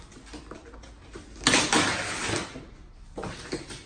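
Cardboard and paper packaging being torn and handled by hand: scattered rustling, with one louder noisy burst about two seconds in that lasts under a second.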